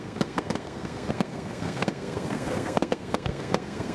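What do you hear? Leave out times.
Fireworks display.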